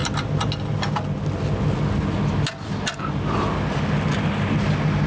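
Several sharp metal clicks as the side latches of the diamond wire guillotine saw's aluminium frame are undone, over the steady hum of an engine running.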